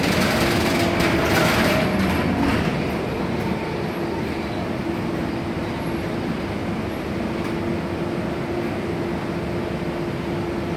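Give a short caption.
City bus heard from inside the cabin: the engine and driveline drone with a steady whine while the bus is moving.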